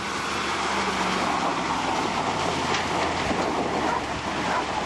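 Ford F-250 diesel engine running as the pickup drives through deep mud, under a steady rushing noise of tyres and mud.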